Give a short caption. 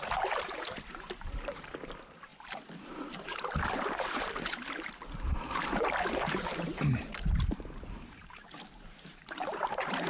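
Kayak paddle strokes through calm water.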